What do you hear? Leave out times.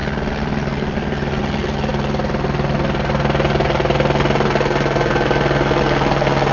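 Helicopter flying low overhead.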